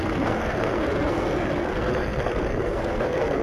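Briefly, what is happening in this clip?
Muffled, steady rushing and bubbling of churning water, heard through an SJCam action camera's waterproof case while it is submerged.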